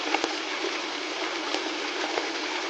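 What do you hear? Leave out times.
Creek water running steadily at a cleared culvert pipe, with a few faint snaps and rustles of twigs and brush being thrown aside.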